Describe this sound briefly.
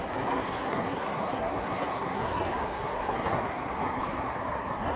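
River water rushing steadily over a shallow rocky bed, running high after rain.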